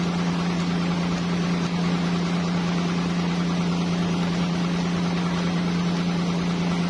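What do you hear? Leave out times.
Sawmill machinery running steadily: a constant machine hum with a hiss over it, unchanging throughout.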